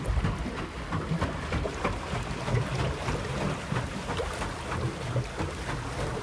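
Small pedal boat moving across calm water: light, irregular splashing and lapping, with a low rumble of wind on the microphone.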